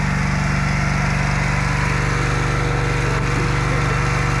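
Wood splitter's engine running steadily at a constant speed.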